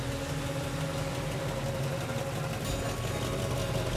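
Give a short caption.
Chevy II Nova's engine and exhaust running at a low, steady idle as the car rolls slowly past close by.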